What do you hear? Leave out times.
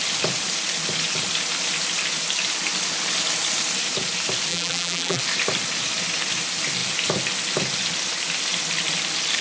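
Pork pieces frying in hot oil in a pan: a steady sizzle with scattered crackles and pops.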